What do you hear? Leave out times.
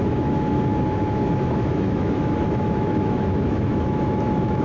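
Boeing 787-8 cabin noise in flight: a steady rush of airflow and Rolls-Royce Trent 1000 engines, with a clear whine held on one pitch.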